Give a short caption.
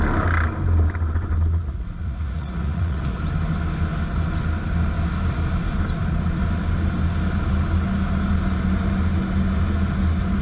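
Steady low rumble of a Kitfox light aircraft in flight, heard from inside its open-frame cockpit during a practice deadstick glide.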